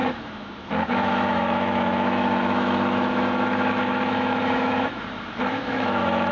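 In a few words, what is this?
truck engine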